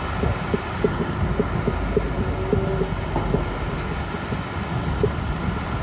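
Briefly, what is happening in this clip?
City street ambience on a busy sidewalk.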